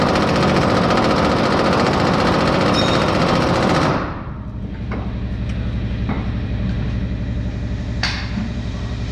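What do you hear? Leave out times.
Pneumatic air tool hammering rapidly and continuously on the truck's leaf-spring suspension.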